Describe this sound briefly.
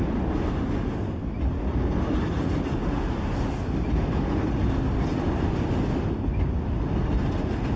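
A long freight train of autorack cars rolling past close by.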